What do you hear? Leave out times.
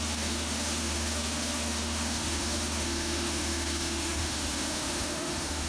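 Bobcat skid-steer loader running steadily with a steady whine, its rotary broom attachment sweeping and throwing snow with a constant hiss.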